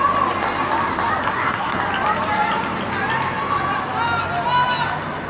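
Several raised voices shouting and calling out across a football match, loudest just after the start and again about four and a half seconds in.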